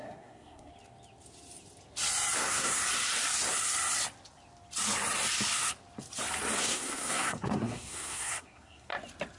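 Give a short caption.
A scrub brush rasping back and forth in a terracotta water dish in quick strokes, with spells of water spraying from a garden hose.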